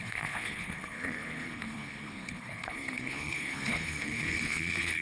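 Motocross dirt bike engines revving around the track at a distance, their pitch rising and falling as the riders work the throttle. They grow louder near the end as the bikes come closer.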